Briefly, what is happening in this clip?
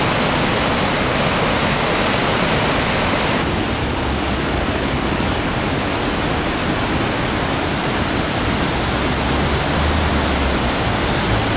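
White water of the River Dee rushing over rocky rapids, a steady, even roar.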